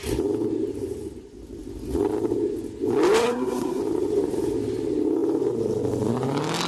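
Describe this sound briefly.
Car engine revving.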